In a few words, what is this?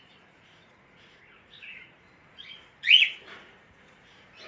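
budgerigar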